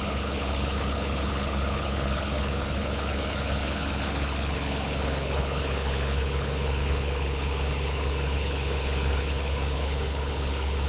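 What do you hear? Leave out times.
Al-Ghazi 65 hp tractor's diesel engine running steadily under heavy load as it pulls a loaded sugarcane trolley.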